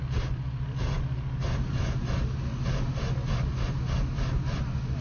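Motor vehicle engine idling with a steady low hum, with short irregular sounds over it.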